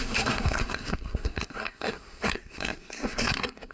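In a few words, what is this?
crunching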